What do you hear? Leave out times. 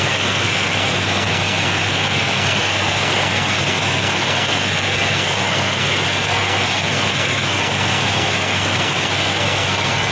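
Borewell drilling rig running steadily, a low engine hum under a loud hiss.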